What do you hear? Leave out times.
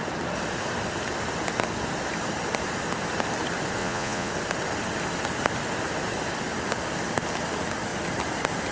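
Steady rain falling, with many scattered sharp taps of drops striking nearby surfaces.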